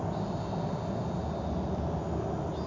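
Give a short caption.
Steady rumble of traffic on an elevated highway, slowly fading, with a high chirping call repeated in short groups of three or four pulses several times.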